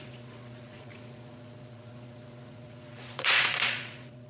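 Steady electrical mains hum, then about three and a half seconds in a hand tool clatters against the wooden workbench, a sharp knock followed quickly by a second smaller one.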